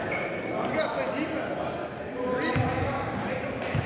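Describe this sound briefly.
A basketball dribbling on a hardwood gym floor amid indistinct players' voices and calls, echoing in a large gymnasium.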